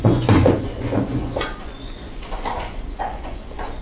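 Clunks and clicks of a CRT TV chassis circuit board being handled and turned over on a workbench, with the loudest knock about half a second in and lighter taps and rattles after it.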